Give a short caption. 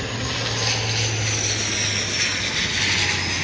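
Class 47 diesel locomotive's Sulzer V12 engine running with a steady low hum as it pulls a train slowly away.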